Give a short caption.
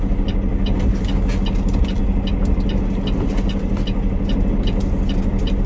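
Semi-truck's diesel engine running at low speed, heard inside the cab as a steady low hum.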